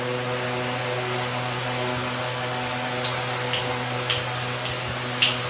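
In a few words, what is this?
hum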